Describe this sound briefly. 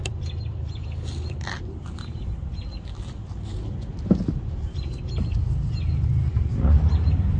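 Small birds chirping, short high calls repeating on and off, over a steady low rumble.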